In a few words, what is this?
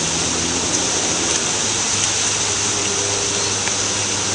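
background noise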